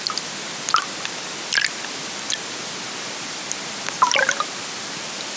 Mollerup skov, Risskov, Danmark - Under water recording of lake in Mollerup Forrest
Drips and splashes from the microphone landing in the water of a small lake. Also contains sounds from the microphone touching the stone and plants on the bottom of the lake.
Recorded using a Hydrophone for under water recordings.